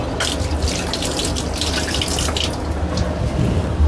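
Tamarind fish curry bubbling in an aluminium kadai on the gas flame: a burst of wet popping and spluttering for about two seconds, over a low steady hum.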